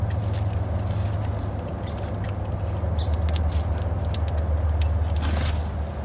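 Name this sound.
engine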